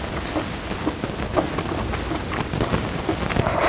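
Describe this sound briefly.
Close-miked chewing.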